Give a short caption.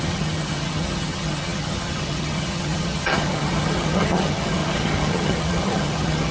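Steady hiss with a low electrical hum from an old recording's audio track, with no other sound.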